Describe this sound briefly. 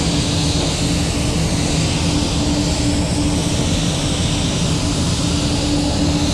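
Gravity-feed spray gun hissing steadily as compressed air atomises clear coat for a smooth first coat.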